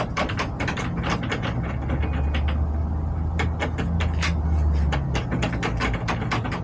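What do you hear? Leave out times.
Hens pecking.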